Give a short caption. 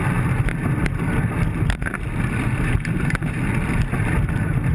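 Steady wind and road rumble picked up by an action camera on a road bike riding over rough asphalt, with a few sharp knocks from bumps in the road.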